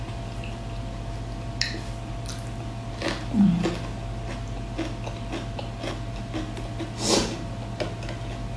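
Someone chewing and eating, with soft mouth clicks and three louder smacks about one and a half, three and a half and seven seconds in, over a steady low hum.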